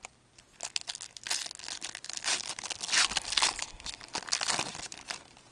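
Foil wrapper of a 2007-08 Fleer Ultra hockey card pack being torn open by hand. It crinkles and tears in a busy run of crackles from about half a second in until near the end, with one small click just before.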